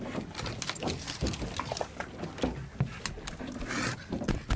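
A dog panting, mixed with irregular knocks and clatter on a boat deck.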